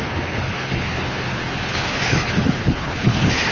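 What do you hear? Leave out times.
Wind rushing over a phone's microphone with irregular low buffeting thumps, over the steady noise of a moving vehicle.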